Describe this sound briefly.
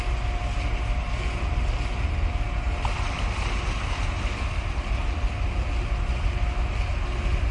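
Steady low rumble of wind buffeting the microphone, mixed with the faint engine hum of the passing cable-laying ship. The rumble grows louder.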